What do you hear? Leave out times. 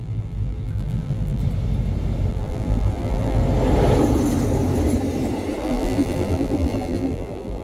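Diesel-hauled train passing through a station.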